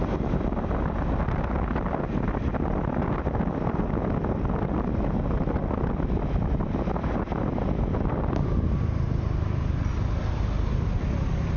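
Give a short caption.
Road traffic heard from a moving motorcycle.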